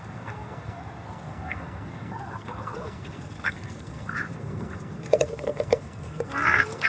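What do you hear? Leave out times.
Domestic ducks feeding.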